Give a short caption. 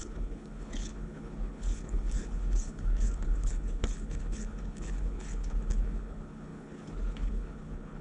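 Small hand wrench working on a motorcycle carburetor on a workbench: scattered metal clicks and taps.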